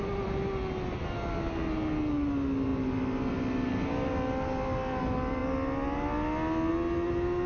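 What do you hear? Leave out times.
A 2009 Kawasaki ZX-6R's inline-four engine running hard at high revs, heard from on the bike with heavy wind rush. The engine note sags as the rider slows for corners and climbs again under throttle.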